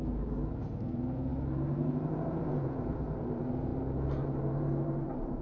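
Enviro 400 Trident double-decker bus engine running with a steady low rumble and hum, heard from the upper deck; its note dips once about two and a half seconds in and holds at the lower pitch.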